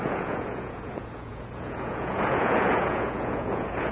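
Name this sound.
bang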